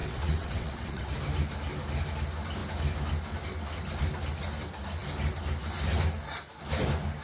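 1957 Ford Thunderbird V8 idling steadily on its choke, with a Holley four-barrel carburettor; the choke is set but the fast idle is barely raised. The sound drops away briefly twice near the end.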